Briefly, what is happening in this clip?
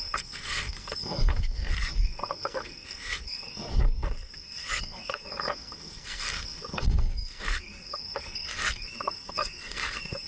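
Wood being bored with a hand-turned auger bit: repeated short creaking squeaks and crunching of the wood fibres, broken by a few heavy thumps.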